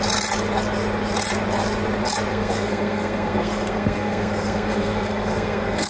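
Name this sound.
scissors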